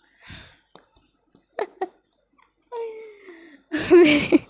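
A young woman giggling, the loudest burst of laughter near the end, after a breath and a few short voiced sounds.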